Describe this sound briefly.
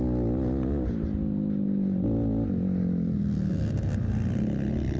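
Race ATV quad's engine heard from on board, its pitch rising and falling over and over as the rider accelerates and backs off around a dirt motocross track.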